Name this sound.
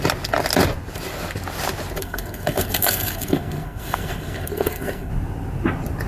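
box cutting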